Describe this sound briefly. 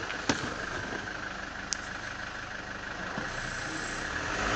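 A Great Wall V200's 2.0-litre turbo-diesel engine idling steadily, heard close up under the open bonnet. After a cut there are a few sharp clicks.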